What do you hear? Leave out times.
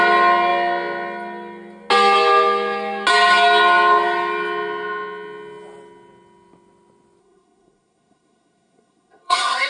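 A ring of five church bells in a slightly sharp F3, cast by Angelo Ottolina of Bergamo in 1957, played as a solemn festive peal.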